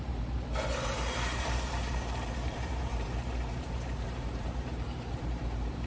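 Egg, cheese and fried potato-stick mixture hitting hot oil in a saucepan and sizzling, starting suddenly about half a second in and then running steadily. A steady low hum lies underneath.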